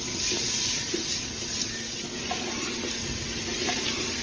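Bitter gourd pieces and onions sizzling steadily in hot oil in a clay pot as they are stirred with a spoon, with a few faint clicks of the spoon against the pot.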